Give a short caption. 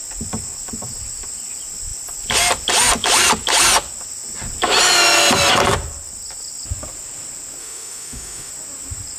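Power drill running in bursts: a few quick pulses.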